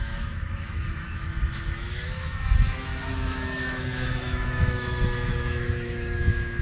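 Electric motor and propeller of a Dynam C-188 Air Tractor RC plane in flight, a steady whine that rises in pitch about two and a half seconds in and then holds, with a low rumble underneath.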